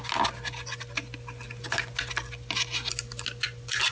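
Small hard-plastic clicks and scrapes, irregular, as a Figma action figure and its clear plastic stand arm are handled and the stand's joint is pushed into the figure's back, over a steady low hum.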